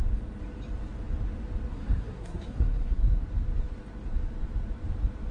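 Wind buffeting the microphone on the deck of a moving boat, a low, gusting rumble over a faint steady machine hum from the boat's engine. A couple of faint clinks come about two seconds in.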